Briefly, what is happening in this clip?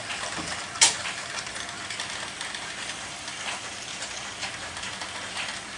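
Model trains running on the layout.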